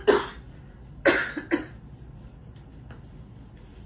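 A person coughing, four coughs in two pairs about a second apart.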